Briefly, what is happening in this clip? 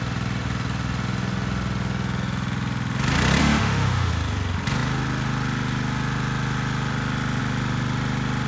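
Honda F510 tiller's 5-horsepower engine running steadily just after its electric start.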